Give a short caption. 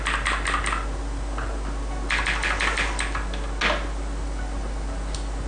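Computer keyboard typing: two quick runs of keystrokes.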